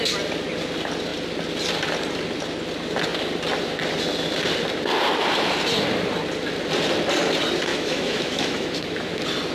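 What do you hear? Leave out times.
Tennis balls bouncing on an indoor hard court between points: scattered sharp knocks over the hum of the hall, with faint voices.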